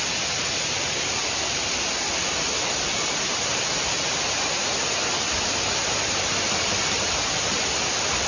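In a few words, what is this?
waterfall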